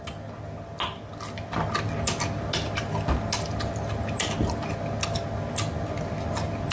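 Close-up eating sounds of snow crab legs: scattered, irregular sharp clicks and smacks from the hands working the crab shell and from the mouth while chewing.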